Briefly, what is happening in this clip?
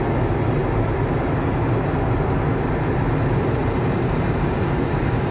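Steady drone of engines and rushing air heard inside a large aircraft's cabin in flight.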